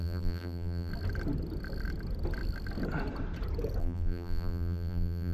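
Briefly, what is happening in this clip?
Choppy water slapping and lapping against the hull of a small aluminium tinny as it rocks, with wind buffeting the microphone.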